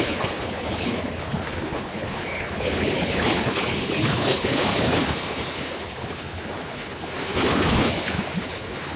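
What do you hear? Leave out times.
Small bay waves lapping and washing at the shore.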